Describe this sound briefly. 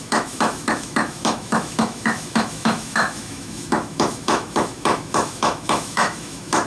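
Tok sen massage.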